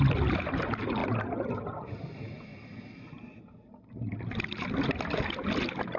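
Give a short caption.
Scuba diver breathing through a regulator underwater.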